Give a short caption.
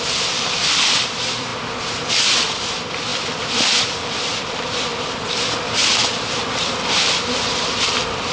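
Many honey bees from a disturbed hive flying around and buzzing in a steady, dense hum.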